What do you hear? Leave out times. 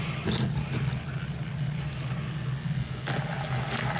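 Small electric motor of a mini makeup-brush washing machine running steadily with a low hum, swirling water around a makeup brush held in its tub. A few light clicks sound over the hum.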